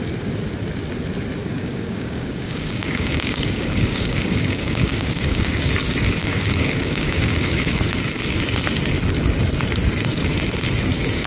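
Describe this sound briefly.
Thick bone-in beef steak sizzling on a fire-heated stone slab, with a wood fire crackling beneath in scattered sharp pops.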